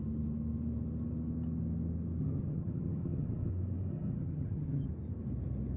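Car engine and road noise heard from inside the cabin while driving: a steady low drone with an even engine hum.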